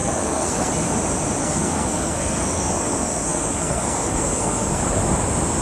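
Boeing 767-300 airliner's jet engines rushing steadily as it rolls out down the runway after landing, heard from behind, with a steady high hiss over the top.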